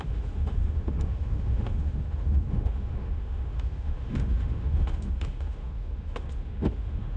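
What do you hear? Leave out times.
Cabin noise of a 2008 Suzuki Grand Vitara driving in four-wheel drive on a dirt trail: a steady low rumble of engine and tyres, with scattered light clicks and rattles as it goes over the rough ground.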